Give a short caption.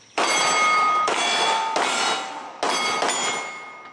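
Shot-timer start beep.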